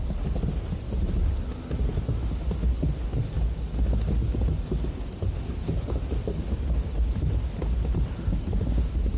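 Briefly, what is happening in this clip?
Wind buffeting the camera's microphone.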